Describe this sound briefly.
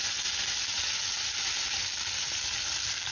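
Pieces of squirrel meat sizzling in a hot skillet.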